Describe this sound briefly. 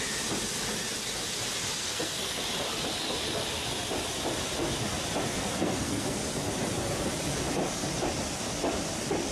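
A steam-hauled passenger train rumbling past along the platform, wheels knocking over the rails.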